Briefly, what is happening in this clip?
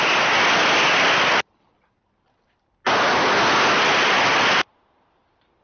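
Two bursts of loud static hiss.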